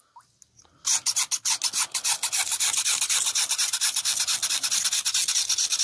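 Stiff brush scrubbing a wet aluminium scooter gearbox cover with rapid back-and-forth strokes, several a second, starting about a second in.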